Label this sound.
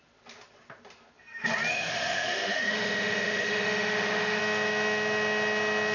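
food processor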